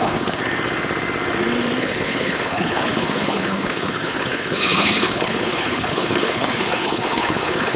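An approaching electric express train, hauled by a WAP-7 locomotive and still some way off, gives a steady, rapid rattling noise. A short, high, warbling call sounds about five seconds in.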